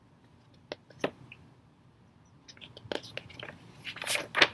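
Hands handling a paperback picture book: a couple of faint clicks, then paper rustling and crackling as a page is turned near the end.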